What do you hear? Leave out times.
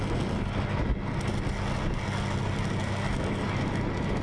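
Engine-driven welding machine running steadily at a constant speed, with the crackling hiss of a stick-welding arc over it.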